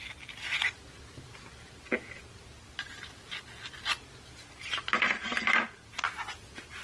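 Apple AirPods Max headphones being handled and turned over in the hands: scattered light clicks, taps and rubbing, with a louder cluster of clicks about four and a half to five and a half seconds in.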